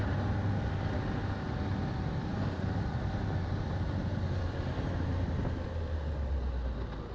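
Ski-Doo Skandic 900 ACE snowmobile's three-cylinder four-stroke engine running at a steady speed while riding, its pitch easing down in the last couple of seconds as it slows.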